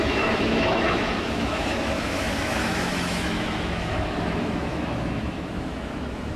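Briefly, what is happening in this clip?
Airbus A330-900neo's twin Rolls-Royce Trent 7000 turbofans at takeoff thrust: a loud jet roar that builds as the airliner rolls down the runway, lifts off and climbs past.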